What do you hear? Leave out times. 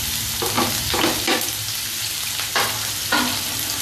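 Chopped onions and green chillies sizzling in hot oil in a nonstick frying pan, freshly added, with frequent sharp taps and scrapes of a spatula stirring them.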